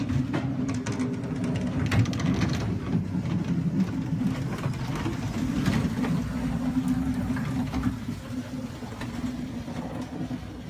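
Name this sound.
motor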